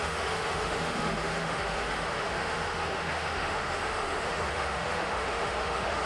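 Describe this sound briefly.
First-gen Dodge Ram's 12-valve Cummins inline-six diesel idling steadily just after being started.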